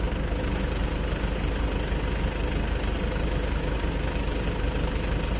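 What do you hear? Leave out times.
Nissan Cabstar truck engine running steadily to drive the Multitel boom lift's hydraulics while the boom moves.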